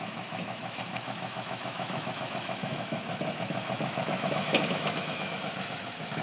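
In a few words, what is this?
truck engine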